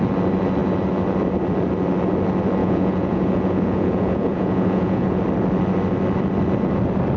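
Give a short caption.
Engine and propeller of a motorized hang glider (ultralight trike) running at a steady cruise, one unchanging hum, with wind rushing over the microphone.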